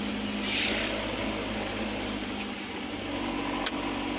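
Car engine and road noise heard from inside the cabin while driving, running steadily with a constant hum. A single sharp click about four seconds in.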